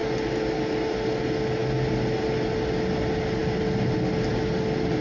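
A steady machine hum: one constant mid-pitched tone over a low rumble, with a few faint light ticks near the start.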